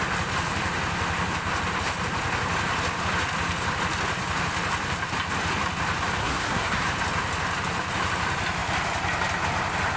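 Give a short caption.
Diesel-driven mobile corn sheller running steadily as it shells corn, a dense even machine noise over the engine's rapid low throb.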